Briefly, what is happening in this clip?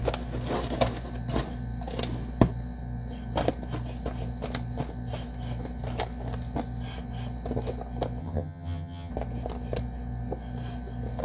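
A plastic food-storage container being handled on a countertop, its snap-on lid pressed shut: a string of irregular clicks, taps and knocks.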